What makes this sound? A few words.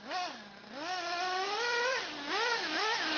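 nitro RC engine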